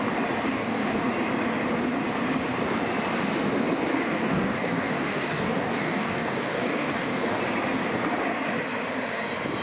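Intermodal freight cars loaded with shipping containers and trailers rolling past at speed: a loud, steady noise of steel wheels running on rail.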